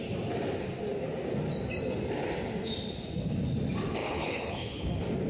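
Squash rally: the ball struck by rackets and thudding against the court walls, echoing in a large hall.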